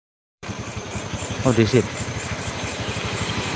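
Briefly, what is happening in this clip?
Motorcycle engine running steadily with even, rapid firing pulses.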